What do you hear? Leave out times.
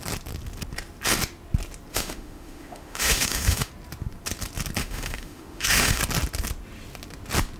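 Foam-bead slime (floam) squeezed and pulled apart by hands held right at a microphone.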